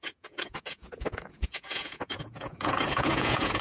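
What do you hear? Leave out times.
Steel plow parts and bolts being handled: scattered metal clicks and knocks as the push tubes are fitted to the plow mount with carriage bolts.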